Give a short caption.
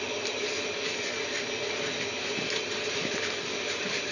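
Wooden paddle stirring popcorn kernels, oil and sugar in a kettle corn kettle, with a few light clicks and scrapes. Under it runs a steady drone with a constant hum, the loudest sound throughout.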